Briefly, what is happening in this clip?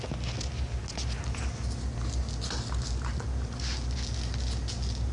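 Small puppy's claws clicking and scrabbling on a tile floor as it chases a dangled cat toy, with a few sharper taps: three louder ones.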